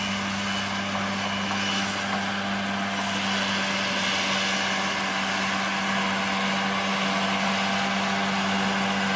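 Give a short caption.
John Deere 6145R tractor's six-cylinder diesel engine running steadily under load while its rear-mounted Kuhn FC 284 D disc mower conditioner spins and cuts grass. A steady engine hum sits under a hissing whir, and the whole sound grows steadily louder as the tractor approaches.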